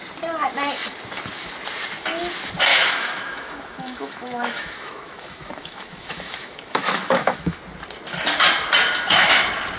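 Rattling and clattering of dry oats being shaken and poured from a plastic feed bucket, loudest about three seconds in and again in a longer burst near the end. Several short pitched vocal calls come in the first half.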